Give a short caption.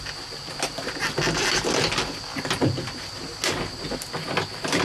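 Plastic clicks, knocks and rattles of a car's interior door trim panel being pried loose and pulled away from the door.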